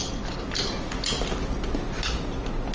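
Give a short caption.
A person chewing and biting food, with irregular small clicks and smacks, some from disposable wooden chopsticks picking at the food in a plastic convenience-store lunchbox tray.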